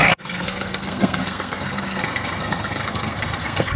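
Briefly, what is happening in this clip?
Massey Ferguson 240 tractor's three-cylinder diesel engine working hard under a heavy load, so that its front wheels lift off the ground.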